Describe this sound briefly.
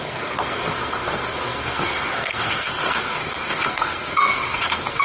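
Turkey yelps in two short series of stepped, two-pitched notes, among scattered sharp clicks.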